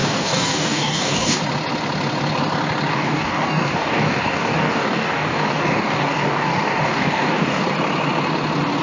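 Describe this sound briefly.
Fire engine's diesel idling steadily.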